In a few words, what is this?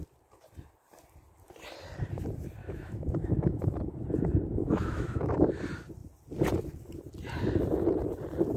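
dog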